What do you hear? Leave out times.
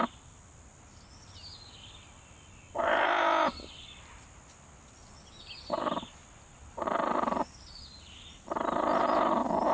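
Chickens calling loudly.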